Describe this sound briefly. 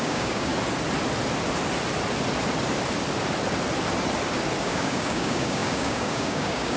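Waterfall rushing in a steady roar of falling water.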